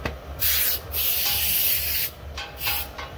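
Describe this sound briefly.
High-pressure jet from a hand-held trigger wand hissing steadily.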